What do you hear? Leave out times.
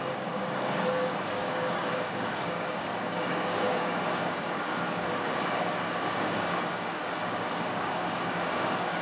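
Bucket truck engine running with its PTO-driven hydraulics working as the Altec AT40M boom rises, a steady running sound.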